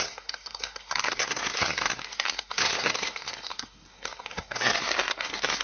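A plastic snack packet crinkling and rustling in several bursts with short pauses as hands rummage through it.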